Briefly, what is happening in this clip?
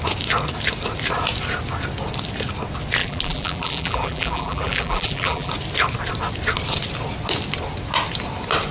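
A Pomsky puppy chewing a piece of pork: irregular crunching and biting clicks, close up.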